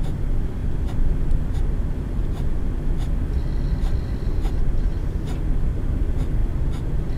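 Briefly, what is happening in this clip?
Ballpoint pen tip working on paper, a faint steady run of light ticks and scratches as it shades a drawing with small repeated strokes.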